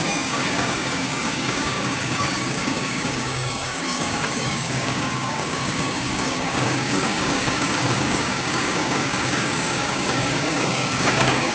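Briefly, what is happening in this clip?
Sawmill band saw blade cutting lengthwise through a pine log on a log carriage: a steady, unbroken sawing noise with the machinery running under it.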